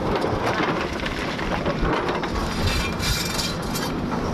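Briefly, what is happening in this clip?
JCB excavator's diesel engine running close by, with repeated metallic clanks and rattles over the steady engine noise.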